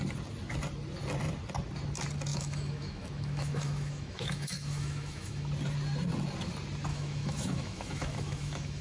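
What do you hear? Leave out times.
Metal hex key clinking and scraping against a rusty chainsaw's carburetor and throttle linkage: scattered small metallic ticks.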